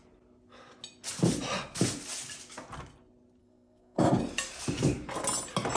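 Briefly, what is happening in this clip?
Aluminium foil crinkling and dishes clattering on a table as a foil-covered bowl and plates are handled, in three bursts with short quiet gaps between them.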